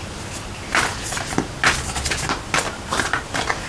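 A deck of oracle cards being handled and shuffled: sharp card snaps about a second and two seconds in, then a run of lighter taps and clicks.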